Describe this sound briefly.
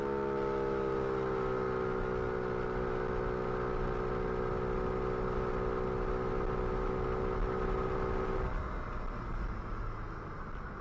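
Small gas scooter engine running while being ridden.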